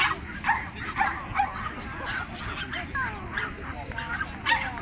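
Dogs barking in short, sharp yaps: four in quick succession in the first second and a half, then one more near the end, over a low murmur of voices.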